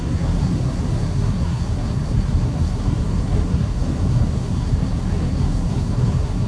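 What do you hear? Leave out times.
Air compressor of a trailer's MORryde airbag suspension running steadily with a low hum and a thin high whine as it inflates the airbags to raise the ride height.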